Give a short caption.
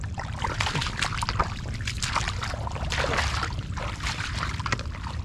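Bare feet wading through ankle-deep muddy water, splashing and sloshing with each step in an irregular run of splashes.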